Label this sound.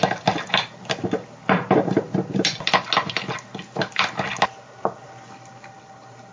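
microwave, dishes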